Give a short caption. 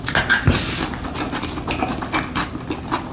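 Close-up eating sounds of spicy mixed noodles: chewing and wet mouth noises, with metal chopsticks clicking and scraping in a disposable bowl.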